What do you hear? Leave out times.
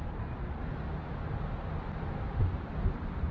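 Steady outdoor rumble of wind and city background noise.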